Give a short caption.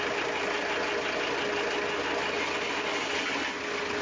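Twin Volvo turbo diesel engines starting from cold.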